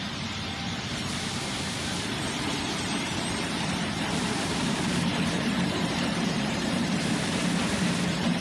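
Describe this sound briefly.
Industrial wooden-door profile sanding machine running.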